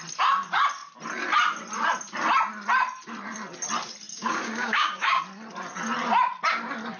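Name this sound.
dog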